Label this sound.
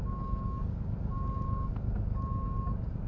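reversing alarm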